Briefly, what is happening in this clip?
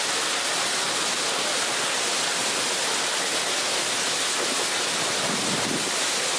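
Waterfall swollen by thunderstorm runoff, a loud steady rush of falling water splashing down onto rocks and a pool.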